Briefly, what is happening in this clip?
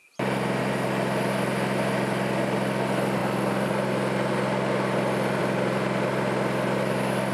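A few faint bird chirps.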